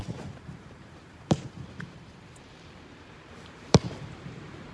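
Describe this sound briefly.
Soccer ball kicked over and over at a rebound kick wall.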